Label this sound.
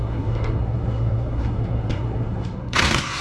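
power tool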